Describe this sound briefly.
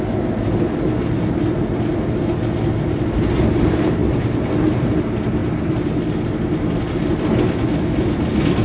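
Rear-mounted four-cylinder Mercedes-Benz OM-924 LA turbo diesel of a Mercedes-Benz OH1621L city bus with a free-flowing exhaust, running on the move and heard from inside the passenger cabin. It makes a steady engine drone, and a deep low rumble comes and goes.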